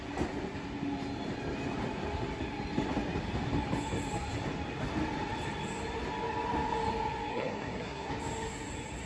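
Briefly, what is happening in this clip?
Double-deck electric suburban train running along the platform.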